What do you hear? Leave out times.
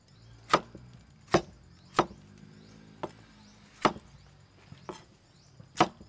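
A steel cleaver chopping peeled vegetables on a wooden chopping board.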